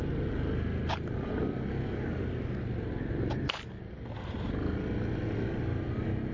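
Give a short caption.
ATV engine running under way along a trail, with scattered knocks and rattles.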